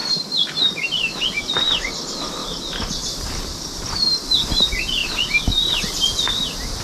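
Birds calling with many short, quick chirps and whistles over a steady high background hiss, with light footsteps on a dirt track.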